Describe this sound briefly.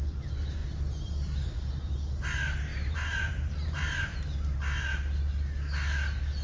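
A crow cawing.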